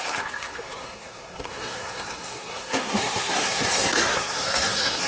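Water sloshing and splashing as a person wades waist-deep through a river, getting a little louder about two and a half seconds in.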